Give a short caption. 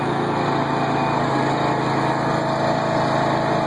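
Engine-driven hydraulic power unit running steadily, driving the jacks that raise a house.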